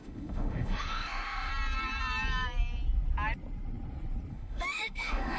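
Children's voices in a long, high, drawn-out call lasting about two seconds, followed by shorter cries near the end, inside a moving car with a steady engine and road rumble underneath.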